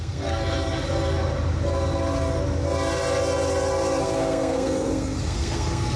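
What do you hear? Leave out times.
Air horn of a Florida East Coast GE ES44C4 diesel locomotive blowing for a grade crossing as it approaches and passes.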